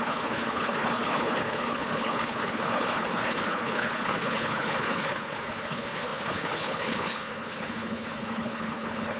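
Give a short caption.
Peterbilt semi truck's diesel engine idling steadily.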